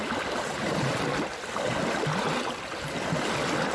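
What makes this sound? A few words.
lake waves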